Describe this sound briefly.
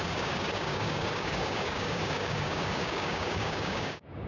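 Footsteps crunching on a gravel path, irregular, with a couple of sharper knocks.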